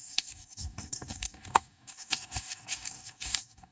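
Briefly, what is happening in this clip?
Paperback book pages being turned and handled close to the microphone: a run of crinkly paper rustles and short ticks that stop and start.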